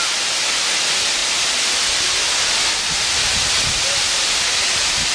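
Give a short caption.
Powerscourt Waterfall, water cascading down a steep rock face, giving a steady, even rushing hiss.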